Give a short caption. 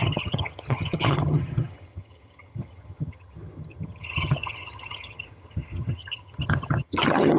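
Shallow seawater splashing and sloshing as a hand net is worked through the water, in irregular bursts.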